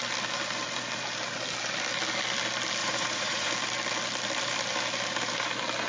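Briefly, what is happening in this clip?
Skateboard wheel spinning freely on its ball bearings, a steady whirring rattle with a fine hiss.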